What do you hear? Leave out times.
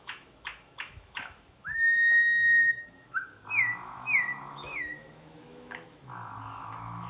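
Campo troupials (corrupião) singing: a run of clear whistled notes mixed with harsh, noisy notes and sharp clicks.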